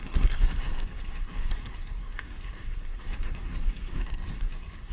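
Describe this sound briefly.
Mountain bike rattling and clattering over a rocky singletrack descent, with many quick knocks over a steady low wind rumble on the microphone.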